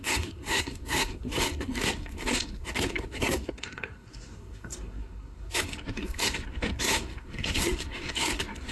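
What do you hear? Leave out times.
Large knife chopping carrots on a plastic cutting board.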